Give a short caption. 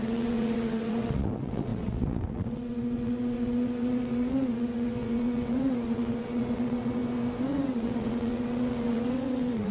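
A camera drone's electric motors and propellers buzzing at a steady pitch, heard from on board.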